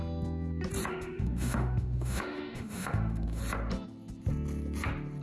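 Kitchen knife slicing a red onion on a wooden cutting board: a run of crisp knife strikes against the board, the louder ones coming about every two thirds of a second.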